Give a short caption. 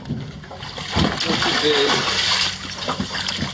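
Water splashing and sloshing beside a boat as a hooked redfish thrashes at the surface and is netted.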